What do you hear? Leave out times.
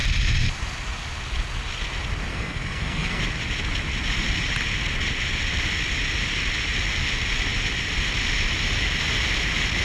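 Steady rush of wind on the microphone and water along the hull of a cabin cruiser under way, with a low rumble underneath.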